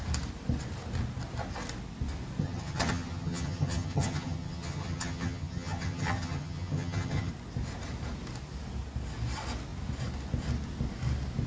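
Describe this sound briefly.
Felt-tip marker drawing on a small paper card: quiet, irregular short scratches and taps of the tip as the lines are drawn.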